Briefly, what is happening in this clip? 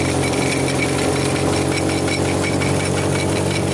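Tractor-driven wheat thresher running steadily: the tractor engine and the thresher's spinning drive shaft and belt pulley make a constant mechanical drone with a thin high whine over it.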